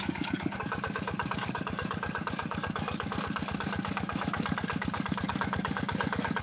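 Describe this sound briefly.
A two-wheel hand tractor's single-cylinder diesel engine chugging steadily as the machine works through deep paddy mud.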